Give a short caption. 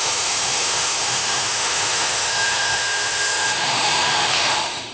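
Work Sharp Ken Onion Edition electric belt sharpener running, its abrasive belt grinding a knife edge with a steady motor hum and a thin whine.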